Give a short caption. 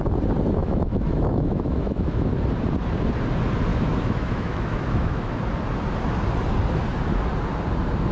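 Steady city street noise: a low traffic rumble, with wind buffeting the microphone.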